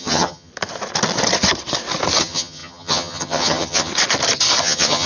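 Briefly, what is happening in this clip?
Foil-wrapped trading card packs crinkling and rustling as they are pulled by hand out of cardboard boxes and stacked.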